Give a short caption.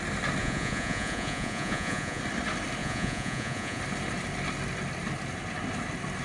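Tractor-driven PTH stone crusher running as it crushes the gravel of a track, with a rattle of stone over the steady drone of the tractor's engine under load.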